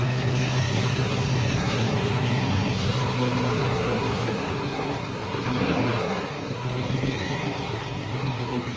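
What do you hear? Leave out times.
Heavy earthmoving machinery engines running steadily.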